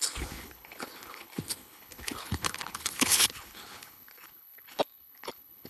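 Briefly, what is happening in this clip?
A small dog crunching and chewing a dry biscuit in scattered short bites.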